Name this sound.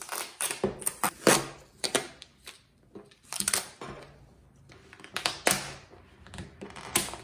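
tapping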